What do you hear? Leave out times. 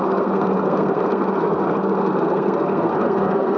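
Cine film projector running: a steady mechanical whirr and clatter from its motor and film transport.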